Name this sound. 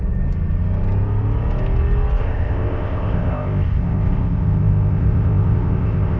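car engine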